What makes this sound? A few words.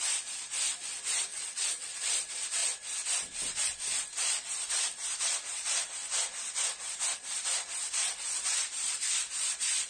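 scrub brush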